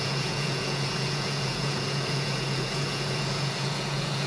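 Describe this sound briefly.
A 1A616 lathe's 2.8 kW motor, driven directly through a frequency inverter with no gearbox, turns a steel bar under a heavy cut at 0.2 mm per revolution. The motor hums steadily under the cutting noise and strains near its limit.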